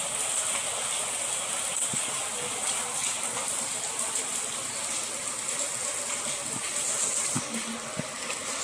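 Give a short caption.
Steady rain falling, a continuous hiss with scattered small ticks.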